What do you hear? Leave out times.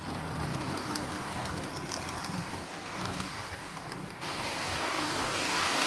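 OO-gauge model trains running on the track: the whirr of the locomotives' electric motors and wheels on the rails.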